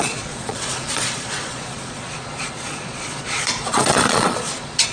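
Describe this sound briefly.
Frying pan and kitchen utensils clattering on a gas stove.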